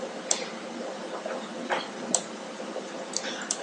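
Computer mouse buttons clicking a few times at irregular intervals, faint over a low steady hiss.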